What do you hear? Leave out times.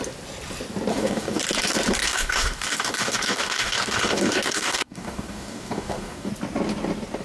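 A knife cutting fresh green stems by hand, a run of quick crisp clicks and snips as the pieces drop into a small steel bowl.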